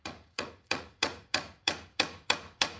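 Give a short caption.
Hammer tapping a cable staple into a wooden stud to hold NM (Romex) cable.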